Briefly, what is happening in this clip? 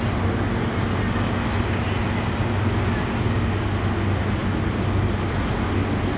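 Delhi Metro train running along an elevated viaduct: a steady rumble with a low hum.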